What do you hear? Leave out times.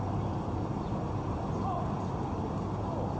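Steady outdoor city ambience: a low hum of traffic with faint, indistinct voices of people around, and a few brief higher calls.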